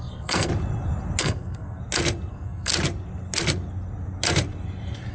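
Imperial Model 50 manual typewriter being typed slowly, one key at a time: about seven sharp typebar strikes on the platen, a little under a second apart.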